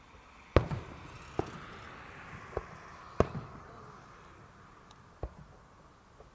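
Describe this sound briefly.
Aerial firework shells bursting: about seven booms at irregular intervals.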